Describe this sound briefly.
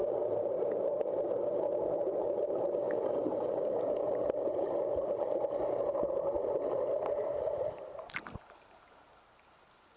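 Muffled water noise and bubbling heard with the camera under the water of a swimming pool as a swimmer strokes past.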